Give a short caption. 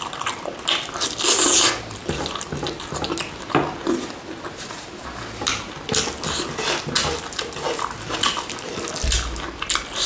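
Close-miked eating of chicken curry with rice: wet chewing and lip smacking, with many short sharp clicks coming irregularly throughout.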